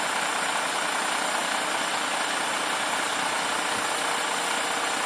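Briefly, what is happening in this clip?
Recovery truck's diesel engine running steadily, powering the crane as it hoists a wrecked car onto the flatbed.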